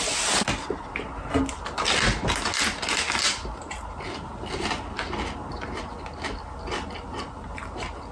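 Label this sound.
food packaging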